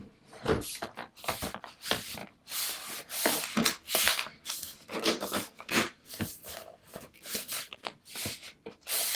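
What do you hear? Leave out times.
Hands fitting and pressing down the bottom cover of an MSI GS75 Stealth laptop: irregular rubbing and scraping with many short clicks as the cover's clips are pushed into place.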